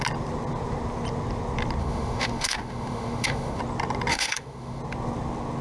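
Sharp clicks and taps of a finch pecking seed in a clear plastic window feeder. They come as single taps and short clusters: two at the start, a few around the middle and a loud cluster about four seconds in.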